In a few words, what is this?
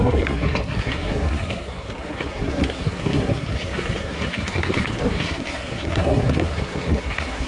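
wind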